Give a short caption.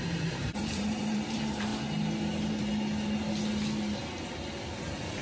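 Water running from a handheld shower head onto a wet Alaskan Malamute's coat and splashing into a bathtub, a steady rush with a faint low hum.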